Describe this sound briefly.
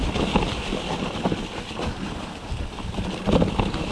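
Wind buffeting the camera microphone on a fast mountain bike descent, over the rumble of tyres on a rough dirt trail, with the bike knocking and rattling over bumps.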